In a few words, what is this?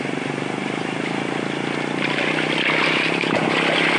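engine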